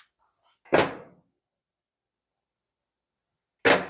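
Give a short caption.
Hard objects being set down on a gas range's cooktop.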